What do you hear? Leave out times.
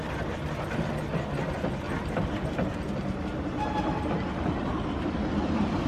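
Steam road roller running past at close range: a steady mechanical rumble with rapid clanking from its motion and gearing.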